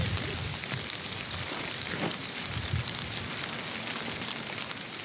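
Steady rain falling and pattering on surfaces, with many small drop ticks.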